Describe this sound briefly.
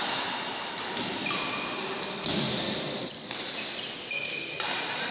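Badminton rally: rackets striking the shuttlecock in sharp, irregular hits that echo through a large hall, with short high squeaks between them.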